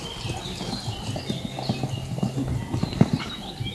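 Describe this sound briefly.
Hoofbeats of a horse cantering on a sand arena: irregular, fairly soft thuds.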